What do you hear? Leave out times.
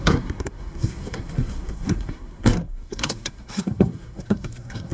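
A string of clunks, clicks and knocks from a MINI hatchback's tailgate and door being shut and someone climbing into the driver's seat, with a jangle of keys.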